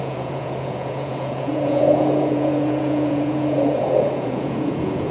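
3D printer running, giving a steady low hum; a steady higher whine from its motors comes in about one and a half seconds in and cuts off about two seconds later.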